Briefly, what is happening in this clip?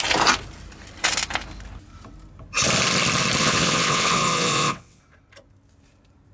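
Metal tools clinking and knocking on a Peugeot 206's front suspension as the lower ball joint is freed from the hub carrier.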